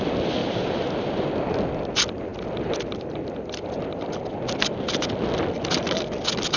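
Mountain bike rolling fast down a dirt trail, heard from a helmet camera: steady wind noise on the microphone and tyre rumble, with sharp clicks and rattles from the bike over bumps. One sharp clack comes about two seconds in, and a run of rattles comes near the end as it rides over the jumps.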